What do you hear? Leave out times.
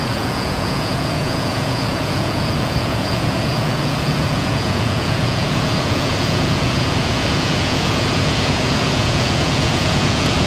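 Steady low noise of an approaching CN train's diesel locomotives heard from a distance, slowly growing louder as the train comes closer.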